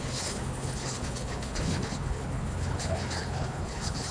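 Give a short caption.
Felt-tip marker writing on flip-chart paper: a run of short, faint strokes as words are lettered by hand. A low steady hum runs underneath.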